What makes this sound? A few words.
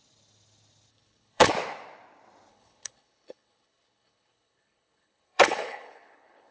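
pistol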